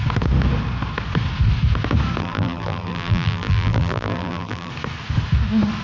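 Aerial fireworks going off in quick succession: many sharp cracks and crackles over a low booming, the loudest crack about half a second in.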